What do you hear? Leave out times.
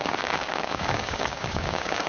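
Heavy rain falling steadily.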